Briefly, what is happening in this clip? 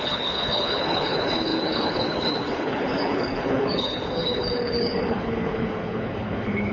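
Newag Impuls 2 electric multiple unit pulling in and braking to a stop: a slowly falling electric whine from the traction drive over steady running noise.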